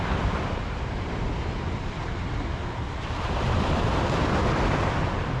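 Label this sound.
ocean waves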